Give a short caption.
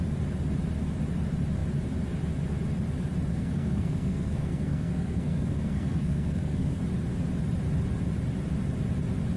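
Air conditioner running: a steady low hum and rumble with a faint hiss of air, unchanging throughout.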